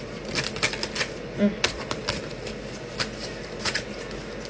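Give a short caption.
A deck of tarot cards being shuffled by hand: a run of irregular soft card snaps and clicks.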